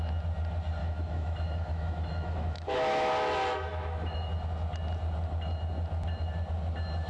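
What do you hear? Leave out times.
Union Pacific diesel locomotives approaching and passing at the head of a container train, with a steady low rumble.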